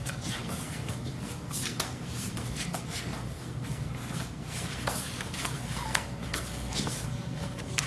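Golden retriever puppy wriggling and rolling on a wooden floor: faint, irregular clicks and scuffs of its claws and fur against the boards, over a low steady hum.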